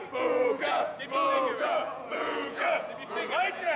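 Several men yelling and whooping wordlessly together, voices overlapping over crowd noise.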